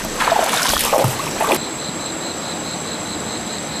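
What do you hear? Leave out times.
A steady chorus of night insects, high and even, over a faint wash of stream water.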